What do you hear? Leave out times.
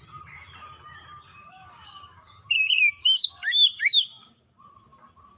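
Oriental magpie-robin singing.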